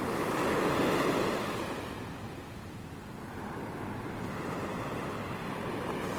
淺水灣海濱公園, 三芝區後厝里, New Taipei City - the waves
Aircraft flying through, Sound of the waves
Zoom H2n MS+H6 XY
15 April 2016, ~07:00